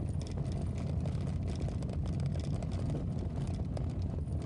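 Vehicle driving along a road: steady engine and road rumble with frequent small clicks and rattles.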